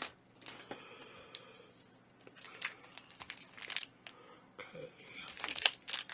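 Crinkly plastic card packaging being handled: scattered rustles and small taps that grow busier and louder near the end.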